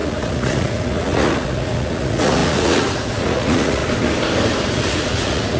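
Steady running noise of a combination weighing line's belt conveyors packing frozen hake fillets, with a faint constant hum and brief swishing noises every second or two.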